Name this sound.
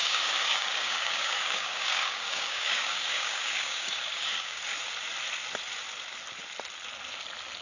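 frying food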